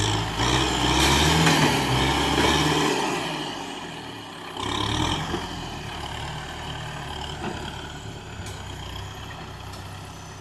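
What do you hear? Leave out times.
Kubota M6040SU tractor's four-cylinder diesel engine running under load as its front blade pushes sand.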